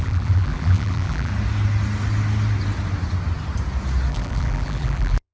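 Steady low outdoor rumble, the kind of dull roar of city traffic or wind on a phone microphone, that cuts off to dead silence about five seconds in.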